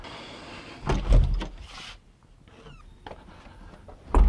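A door being opened and shut: a scraping slide, then loud thumps about a second in and the loudest thump near the end.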